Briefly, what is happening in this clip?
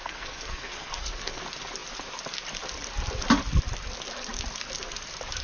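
Steady rain falling, a dense patter of fine drop ticks.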